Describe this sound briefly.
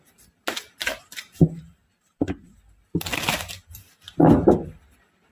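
A tarot deck being shuffled by hand: a run of irregular card slaps and snaps.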